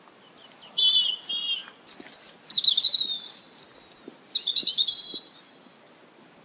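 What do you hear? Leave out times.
Asian glossy starlings calling.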